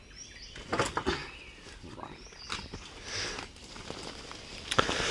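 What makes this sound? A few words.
wooden planks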